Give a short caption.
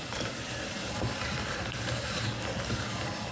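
Manual meat grinder crushing dry wheat biscuits: a steady gritty crunching and grinding as the auger turns, with scattered clicks.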